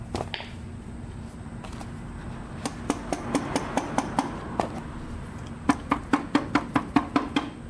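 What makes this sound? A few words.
ratchet wrench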